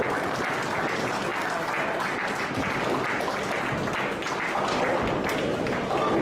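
Steady applause over the clatter of a bowling centre.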